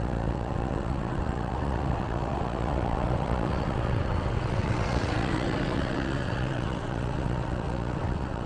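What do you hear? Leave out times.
Street traffic noise: a steady hum of passing motorbikes and cars.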